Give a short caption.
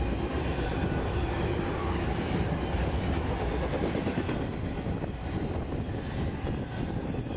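Double-stack intermodal freight train rolling past at speed: a steady rumble and clatter of steel wheels on rail, with faint wheel squeal.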